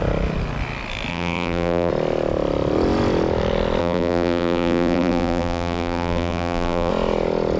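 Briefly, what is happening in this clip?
Snow bike engine, a dirt bike fitted with a ski-and-track kit.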